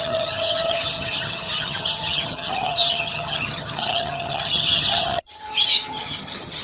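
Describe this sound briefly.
Caged Java sparrows calling.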